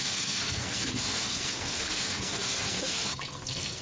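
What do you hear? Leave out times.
Kitchen tap running onto cooked somen noodles in a stainless mesh colander while a hand scrubs them, rinsing them so they turn chewy.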